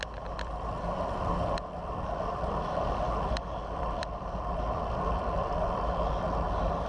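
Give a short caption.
Wind rushing over the microphone of a camera on a moving road bicycle, with the bike's tyres running on asphalt beneath it. The noise is loud and steady, dipping briefly a few times.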